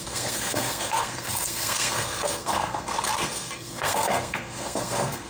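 Handling noise of unboxed items and packaging: irregular rustles, light knocks and clicks, with a few louder ones in the middle stretch.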